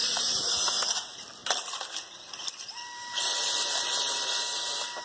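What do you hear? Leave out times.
Small toy quadcopter drones tied together, propellers buzzing.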